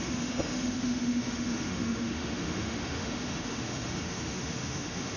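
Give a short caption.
A Pakistan Railways passenger train pulling into a station behind a GE AGE-30 diesel-electric locomotive.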